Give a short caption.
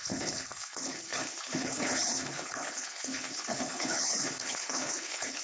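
Fresh curry leaves sizzling in hot oil in a steel kadai with dried red chillies and garlic, stirred with a ladle.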